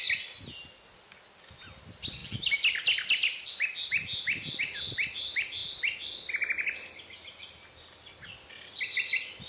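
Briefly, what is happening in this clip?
A common nightingale singing in varied phrases with short pauses between them, many of the phrases rapid runs of repeated notes, over the steady, pulsing, high trill of crickets.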